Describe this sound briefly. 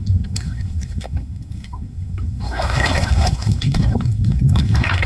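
Light splashing and dripping water as a small piau is lifted out of the water on a fishing line, over a low steady rumble.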